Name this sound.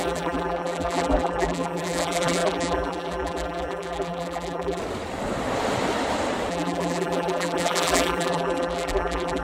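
ocean waves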